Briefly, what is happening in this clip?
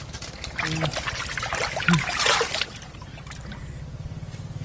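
A small engine running steadily at low pitch.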